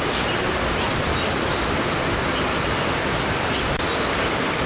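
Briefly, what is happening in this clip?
Steady rushing of a mountain river.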